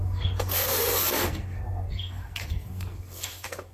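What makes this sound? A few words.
electric ratchet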